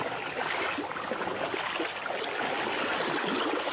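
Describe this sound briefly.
Creek water rippling and babbling steadily as it runs fast around fallen logs and over a shallow riffle.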